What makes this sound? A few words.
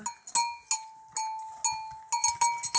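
horse bell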